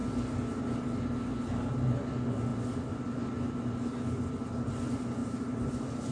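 Steady hum of running bakery equipment: a constant low drone with a thin, steady high tone above it.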